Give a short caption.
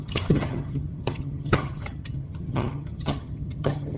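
A cat's paws thudding and padding on a leather sofa as it plays and climbs over the armrest, a handful of soft thumps.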